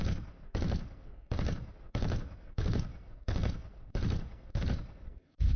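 Pistol gunshots fired one after another, about every two-thirds of a second, each with a short echoing tail, then a louder, longer blast near the end.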